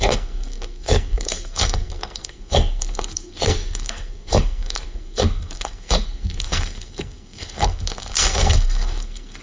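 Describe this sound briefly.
Thick, glossy slime being stretched, folded and pressed by hand, giving quick, sharp pops and crackles as trapped air bubbles burst.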